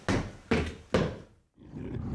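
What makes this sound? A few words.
door banging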